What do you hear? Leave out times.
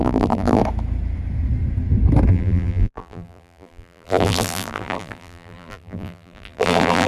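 A run of short cuts of a car tyre rolling over and crushing objects, with sudden cracks, crunches and pops.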